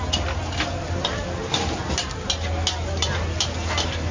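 An omelet cooking: a metal utensil clinks sharply against the cookware, irregularly, two or three times a second, over a steady frying sizzle and a low hum.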